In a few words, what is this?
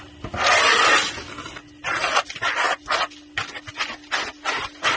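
trowel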